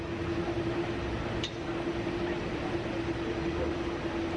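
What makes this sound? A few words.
background noise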